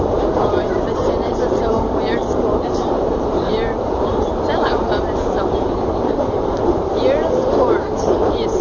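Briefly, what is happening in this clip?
London Underground train running, a loud steady rumbling noise heard from inside the carriage, with voices talking over it.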